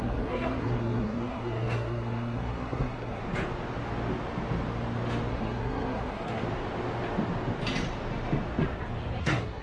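Interior of a stationary B40 electric train with a low steady hum from its onboard equipment that swells and fades. Background voices, and a few sharp knocks and clacks from doors and fittings, the loudest near the end.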